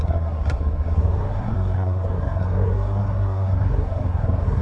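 Can-Am Maverick Sport 1000 side-by-side's Rotax V-twin engine running steadily as a low drone while the machine creeps along a trail.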